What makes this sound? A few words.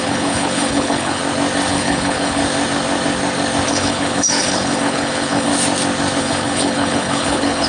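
room hum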